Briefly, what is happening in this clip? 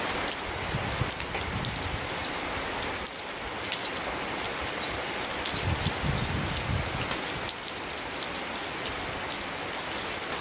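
Steady heavy rain.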